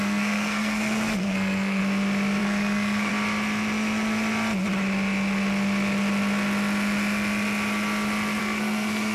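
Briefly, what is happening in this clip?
Praga R1T racing prototype's engine at racing speed, heard from the cockpit.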